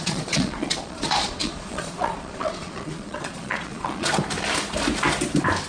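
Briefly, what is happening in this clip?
Small puppies moving about, their claws and feet making scattered light clicks and scrabbles, with a few brief puppy squeaks and whimpers.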